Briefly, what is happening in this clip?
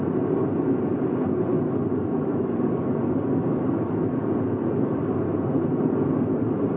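Steady road and engine noise of a car driving at highway speed, heard from inside the cabin.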